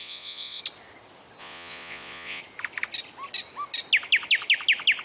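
Common nightingale singing a varied phrase. It opens with repeated down-slurred whistles and a short dry rattle, goes into scattered whistled notes and two lower notes, and ends with a fast run of down-slurred notes that speeds up.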